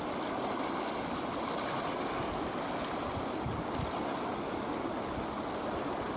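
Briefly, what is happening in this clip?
Steady wash of small waves lapping in shallow estuary water, an even hiss with no bird calls standing out.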